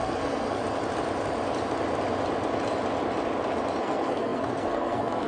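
American Flyer S-gauge model freight train rolling past close by: a steady, even rumble of metal wheels running on the track as the cars go by.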